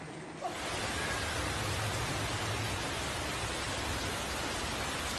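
Floodwater rushing through a street in heavy rain: a loud, steady, dense rush that steps up louder just under half a second in.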